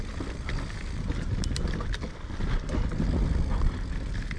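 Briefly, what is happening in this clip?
Mountain bike riding down a dirt forest singletrack: tyres rolling over the trail in a continuous rumble, with wind on the microphone and frequent sharp clicks and rattles from the bike over bumps.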